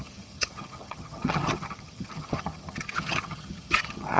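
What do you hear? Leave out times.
A hiker's footsteps on a rocky trail.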